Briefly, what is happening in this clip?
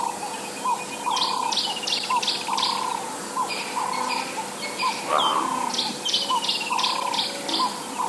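Several birds calling in the bush.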